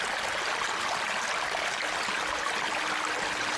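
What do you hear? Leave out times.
Soft, steady rush of running water, like a stream.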